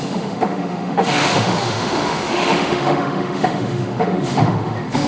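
Volcano show at The Mirage erupting: gas flame bursts rushing over the show's loud soundtrack of held low tones and sharp hits. The strongest rush comes about one and a half seconds in.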